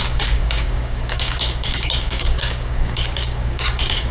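Typing on a computer keyboard: irregular runs of keystroke clicks over a low steady hum.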